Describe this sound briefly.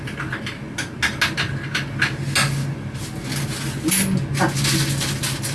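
Chopped garlic sautéing in a little oil in a wok, with irregular sizzling crackles and pops over a steady low hum.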